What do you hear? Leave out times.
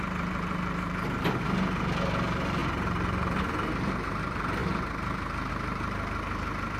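Case 570LXT loader tractor's diesel engine running steadily, with small changes in engine speed, as the machine moves off.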